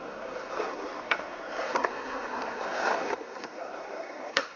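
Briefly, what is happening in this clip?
Skateboard on concrete: wheels rolling with a rough grinding noise, and several sharp wooden clacks of the board.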